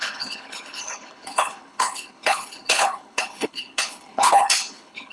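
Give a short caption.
A stainless steel mixing bowl clanks down on the counter.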